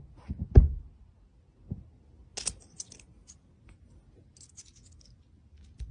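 Dull thumps on an upholstered chair cushion and sharp light clicks as a cat paws at small coins. The loudest thump comes about half a second in, and clusters of clicks come around two and a half and four and a half seconds in.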